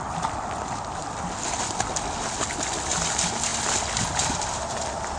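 Irish Setter puppy running through shallow water, its paws splashing in quick repeated splashes over a steady wash of moving water.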